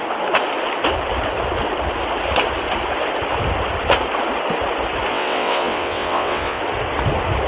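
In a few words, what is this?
river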